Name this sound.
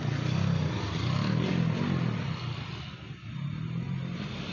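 motorcycle engine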